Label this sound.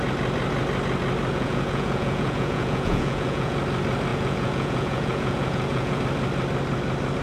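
diesel engine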